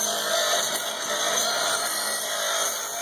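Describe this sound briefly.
Handheld rotary tool with a cutoff wheel running steadily.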